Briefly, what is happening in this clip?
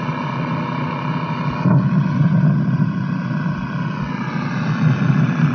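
Soundtrack of an open-reel videotape played back on a National NV-3082 portable video recorder.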